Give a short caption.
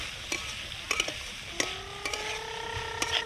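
A metal spatula scraping and tapping against an aluminium kadai as beetroot, carrot, peas and crushed ginger and green chilli are stirred and sizzle in hot oil.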